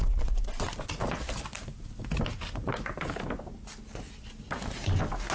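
A large folded paper poster, about A1, being unfolded and handled on a wooden table: a run of paper rustles, crackles and light knocks, with a dull thump right at the start.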